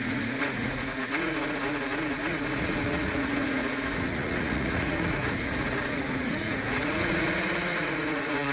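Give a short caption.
Home-built quadcopter's electric motors and propellers whining in flight, heard up close from a camera on the quad itself; the pitch rises and falls several times as the throttle changes. The propellers are not yet balanced. A steady high-pitched tone runs underneath.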